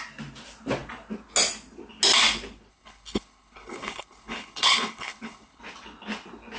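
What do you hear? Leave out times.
Close-up eating sounds of a person eating instant ramen: chewing and slurping noodles and broth in short bursts.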